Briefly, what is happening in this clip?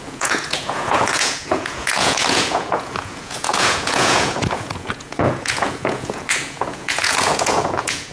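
Carbon-fibre vinyl wrap film being worked onto a car hood: an irregular run of short scraping and crinkling strokes from a soft squeegee on the wet film and the backing liner being peeled away.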